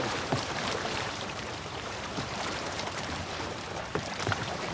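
Kayak paddle blades dipping, splashing and dripping as several kayakers paddle, heard as a steady wash of water with many small splashes.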